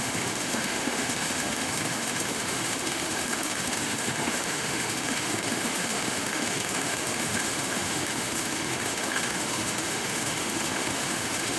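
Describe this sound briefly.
Steady rushing of flowing river water in a headwater stream.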